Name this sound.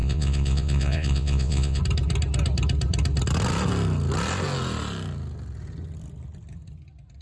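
motorcycle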